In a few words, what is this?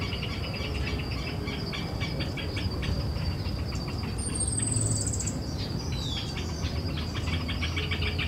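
rain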